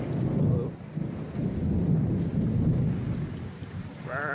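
Thunderstorm with rain and small hail falling, under a loud low rumble that fades somewhat in the last second. A short, wavering, high-pitched cry comes near the end.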